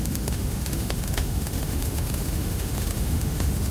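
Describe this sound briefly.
Steady low rumbling noise with scattered faint clicks.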